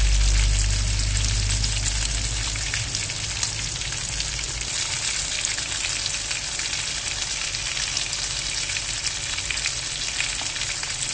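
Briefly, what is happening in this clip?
Fish pan-frying in hot oil in a nonstick frying pan: a steady high sizzle.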